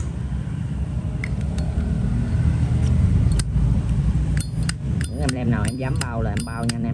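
Zippo lighter's hinged lid flicked open and snapped shut over and over: a fast run of sharp metallic clicks with a bright ring, about three or four a second, starting about four and a half seconds in. Under it runs a steady low rumble.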